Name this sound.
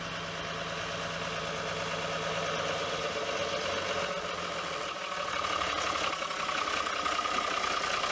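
tractor engine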